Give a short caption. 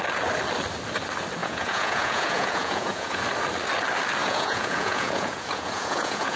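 Skis sliding and scraping over groomed, packed snow during a downhill run, mixed with wind rush on the microphone.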